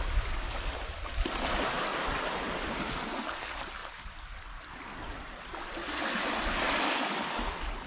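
Small waves of a calm sea washing onto the shore: a hiss that swells about one and a half seconds in, eases off, swells again around six and a half seconds in, then fades.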